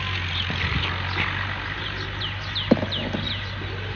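Small birds chirping repeatedly in short falling notes over a steady low hum and outdoor background noise, with one sharp click about three seconds in.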